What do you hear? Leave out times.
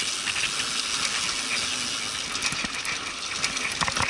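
Mountain bike ridden down a dirt singletrack, heard from a handlebar-mounted action camera.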